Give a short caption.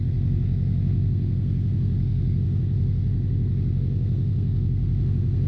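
Turbocharged engine of an 818 kit car idling steadily through its newly built exhaust with catalytic converter.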